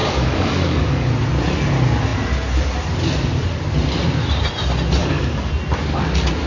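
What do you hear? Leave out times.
Wind buffeting the phone's microphone as a steady low rumble.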